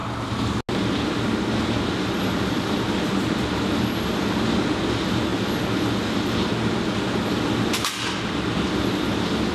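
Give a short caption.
Steady low hum of an indoor shooting range, broken by a handful of sharp single gunshots.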